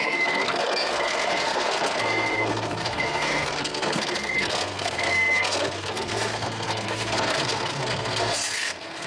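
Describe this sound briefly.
Gusting rear-flank downdraft wind battering the microphone along with rain.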